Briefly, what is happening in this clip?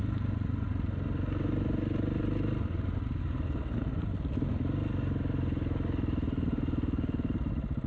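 Enduro motorcycle engine running steadily under way.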